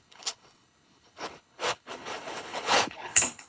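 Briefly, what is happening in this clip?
Handling and rustling noises.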